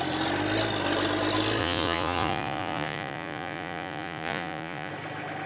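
Off-road 4x4's engine working under load against a tree stump, its pitch rising and falling, then easing back to a steady idle about two and a half seconds in. A single sharp knock near the end.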